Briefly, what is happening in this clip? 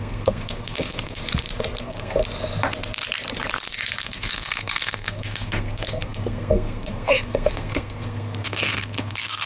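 Crinkly foil-like plastic wrapping of an LOL Surprise toy ball being peeled, torn and crumpled by hand.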